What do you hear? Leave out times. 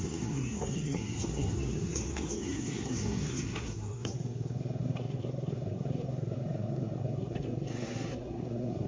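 Outdoor ambience.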